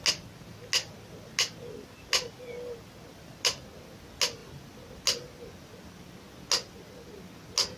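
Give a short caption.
Hot glue gun's trigger and feed mechanism clicking: a quick run of about a dozen clicks.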